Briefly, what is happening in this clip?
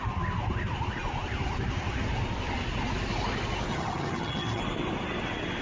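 Emergency vehicle siren.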